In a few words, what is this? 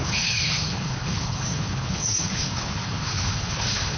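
bird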